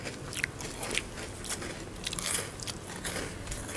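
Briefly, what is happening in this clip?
Two people biting into and chewing crispy fried snacks topped with meat floss, close to the microphone.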